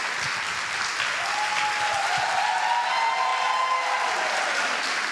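Church congregation applauding, with one long held cheer rising over the clapping about one and a half seconds in.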